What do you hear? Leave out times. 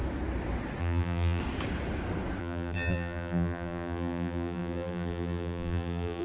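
Siemens Combino low-floor tram running past on street track with road traffic.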